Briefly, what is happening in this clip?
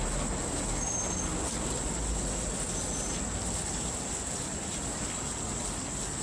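Road traffic noise: a steady rumble.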